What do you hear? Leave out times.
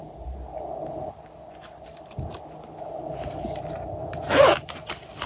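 Hands handling small plastic objects over slime trays, a plastic comb and a small plastic tube: scattered sharp clicks and taps.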